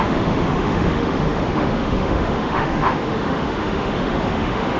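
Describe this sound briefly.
Ocean surf washing up and back on a sandy beach, a steady rushing wash.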